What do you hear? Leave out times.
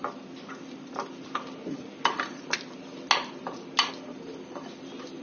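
A metal spoon stirring flour, spices and water into a thick wet batter in a glass bowl, with a wet mixing sound. The spoon clinks and knocks against the glass at irregular moments, a few times more sharply.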